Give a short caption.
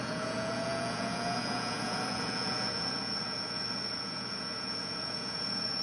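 Roomba i3+ Clean Base emptying the docked robot's dust bin.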